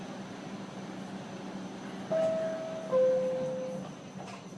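A New York City subway car's door chime sounds two descending tones, a higher one and then a lower one, a little over two seconds in. It is the signal that the doors are closing, heard over the car's steady running hum.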